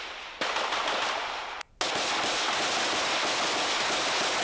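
Automatic small-arms fire in combat: rapid shots running together into a continuous clatter, dipping briefly about half a second in and cutting out for a moment near the middle before carrying on.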